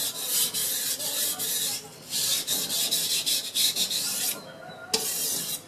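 Soft, cheap steel knife blade scraped in runs of quick strokes across a wet Carborundum #4000 water stone, with short pauses between runs, stopping about five and a half seconds in. These are final edge-refining passes on the 4000-grit stone, working off the burr.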